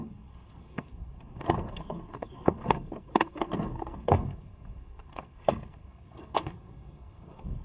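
Irregular knocks, clicks and clunks of fishing gear being handled in a jon boat, including a box at the angler's feet, with the loudest knocks near the middle.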